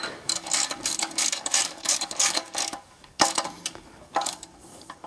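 Socket ratchet wrench clicking rapidly as it runs down the bolt holding the reverse idler in a Farmall H transmission housing, then a few separate clicks as the bolt comes tight.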